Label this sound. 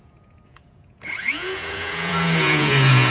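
circular saw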